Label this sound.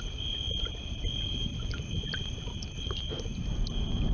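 insects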